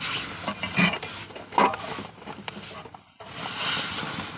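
Small handling noises as a wired amplifier circuit board is lifted and turned over by hand inside a speaker box: soft rustling and scraping of the board and its wires, with one sharp click a little under two seconds in.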